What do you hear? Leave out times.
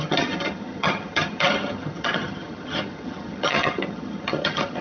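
Thin metal base plate clinking and clicking as it is lowered and seated in an analytical balance's weighing chamber.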